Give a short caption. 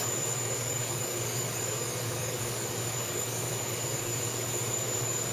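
VFD-driven CNC mill spindle running a tapping head with an M5 roll-form tap, threading hole after hole: a steady motor hum with a steady high whine over it, and sharp clicks now and then.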